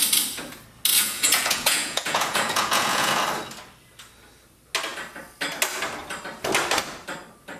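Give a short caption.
Metal clanking and scraping as parts are worked and slid off a garage door's steel torsion shaft.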